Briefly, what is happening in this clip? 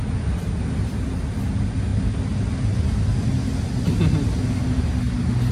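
Steady low mechanical drone with a constant pitched hum, of the kind that traffic or a nearby running engine makes.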